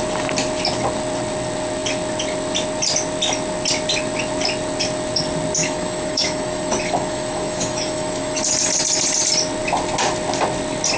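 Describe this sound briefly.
Miniature pinscher's claws clicking on a hardwood floor in scattered ticks as it moves about.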